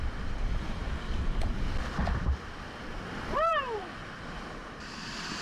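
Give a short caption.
Rushing whitewater of a river rapid heard from a kayak, with water splashing over the boat and wind rumbling on the microphone. Several louder splashes come through.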